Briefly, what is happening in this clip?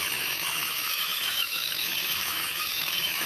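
Electric angle grinder grinding down the top of a cast concrete pier.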